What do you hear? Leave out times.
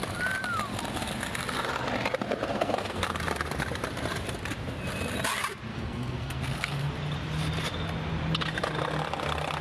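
Skateboard wheels rolling over stone paving with a steady rumble, broken by several sharp clacks of the board popping and landing.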